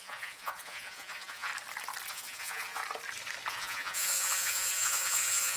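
Battered chicken pieces deep-frying in hot oil in a cast-iron pot during their second fry, a steady crackling and bubbling sizzle. About three and a half seconds in, the sizzle grows louder and denser with a thin steady tone over it, then cuts off abruptly.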